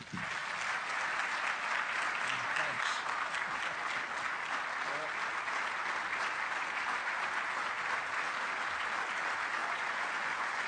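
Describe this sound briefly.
Large audience applauding: dense, steady clapping that swells up right after a speech ends and holds at an even level.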